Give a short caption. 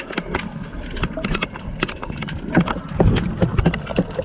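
Muffled underwater sound: water moving and gurgling, with many sharp clicks and crackles throughout.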